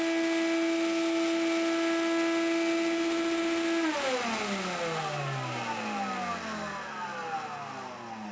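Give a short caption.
Shop vac motor running at full speed with a steady high whine, its exhaust blowing into an air-cushion base under a bandsaw.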